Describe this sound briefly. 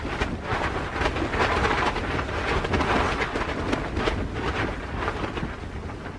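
Strong storm winds gusting against a canvas hot tent, the fabric flapping over a low rumble.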